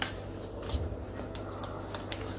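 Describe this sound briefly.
Pages of a paper catalogue being riffled and leafed through by hand: faint paper rustles and flicks.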